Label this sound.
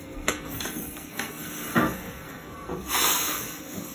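water tap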